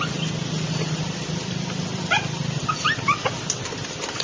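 Very young puppies giving short, high, rising squeaks and whimpers as they jostle under their mother to nurse, a couple near the start and a cluster about two to three and a half seconds in. A steady low hum sits underneath.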